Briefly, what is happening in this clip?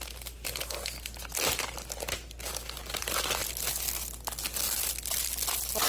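Plastic packaging crinkling and rustling as a tablet case is unwrapped from a poly mailer and its clear plastic sleeve.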